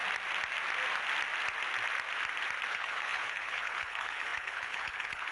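Audience applauding, with single sharp claps standing out.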